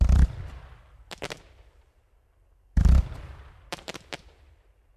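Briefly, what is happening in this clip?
105-shot consumer firework zipper cake firing.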